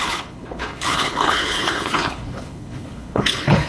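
A person slurping the leftover milk from a cereal bowl, in a short burst and then a longer gurgling slurp, with a louder knock near the end as the bowl goes down on the table.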